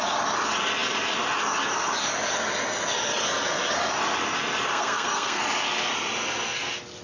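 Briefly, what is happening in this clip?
Handheld torch flame hissing steadily as it is passed over wet acrylic paint to pop bubbles.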